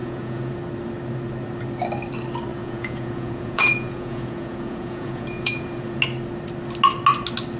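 Glass lab ware clinking as a graduated cylinder is handled against a glass beaker and stirring rod: sharp ringing taps, the loudest about three and a half seconds in, then a quick run of taps near the end. A steady low hum runs underneath.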